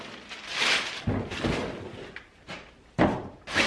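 Crumpled packing paper rustling as it is pulled out of a cardboard shipping box, followed by several thumps of cardboard and parts being handled, the loudest about three seconds in.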